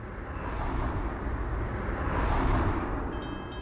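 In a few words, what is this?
train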